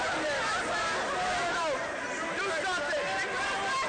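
A crowd of spectators shouting and calling out over one another, many voices at once, loud.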